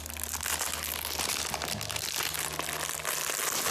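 Thin clear plastic packaging bag crinkling and crackling as it is handled and pulled open, with a sharper crackle about three and a half seconds in.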